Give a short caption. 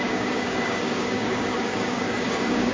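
A steady background hum runs under a few short clicks and rattles as quick-release bar clamps are slid onto plywood and squeezed tight.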